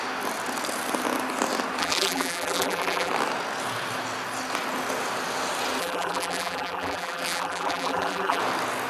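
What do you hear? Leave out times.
Ice skate blades gliding and carving edges on rink ice: a continuous hiss with brief sharper scrapes as the skater turns and changes feet, over a faint steady hum.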